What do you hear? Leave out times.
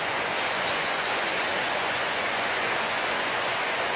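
Steady rushing of the Colorado River, an even roar of moving water.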